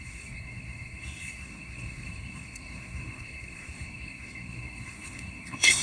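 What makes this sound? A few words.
bat impact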